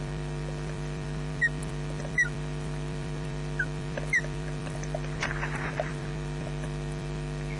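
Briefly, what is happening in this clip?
Steady electrical mains hum in a nest camera's microphone feed, with scattered sharp clicks throughout.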